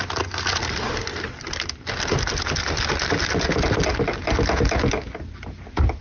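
Crinkling and rustling of plastic bag wrapping and foam packing sheet being handled in a cardboard box, a dense run of fine crackles that stops about five seconds in, followed by a single thump.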